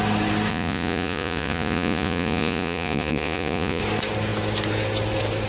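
Steady, continuous high-pitched chirring of insects, with a low steady hum beneath it. Two short, louder sounds come close together a little after two and a half seconds in.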